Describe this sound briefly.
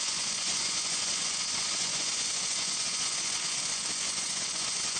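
Electric arc welding a bead on a steel angle joint over ceramic backing.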